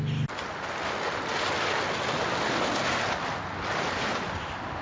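Plastic tarp rustling and crinkling as it is pulled off and handled.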